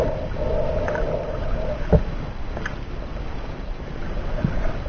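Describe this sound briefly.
Muffled underwater water noise heard through a waterproof camera housing as a diver handles a speared fish.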